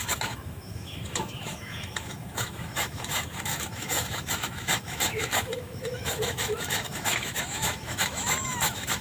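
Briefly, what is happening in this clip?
Peeled raw papaya being grated on a flat stainless-steel hand grater: quick runs of rasping strokes with short pauses.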